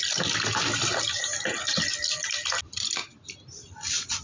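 Tap water running and splashing over crabs being scrubbed by hand in a plastic basin; it stops abruptly about three seconds in, followed by a few light knocks.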